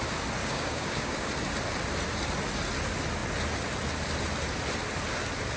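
Water fountain splashing: a steady, even rush of falling water with no breaks.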